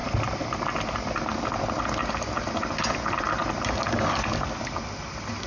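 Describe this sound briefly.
A pot of thick vegetable and meat soup simmering, a steady crackle of many small bubbles popping at the surface.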